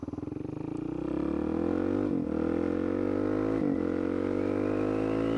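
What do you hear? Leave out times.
Suzuki DR-Z400SM's single-cylinder four-stroke engine accelerating hard from low revs, its pitch climbing through the gears with four quick upshifts, each a brief dip before the revs rise again.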